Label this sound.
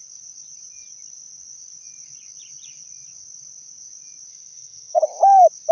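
spotted dove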